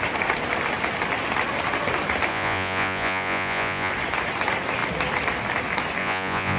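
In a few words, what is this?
audience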